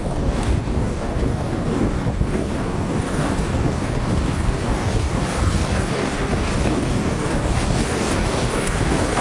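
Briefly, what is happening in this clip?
Steady wind rumbling on the microphone over the rush of fast, choppy river water around a canoe's bow.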